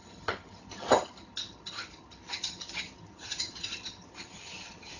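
Cleaning rod with a patch being worked in and out of a .45 caliber muzzleloader pistol barrel to dry it: the rod clicks and knocks against the metal with some rubbing in between, with the sharpest knock about a second in.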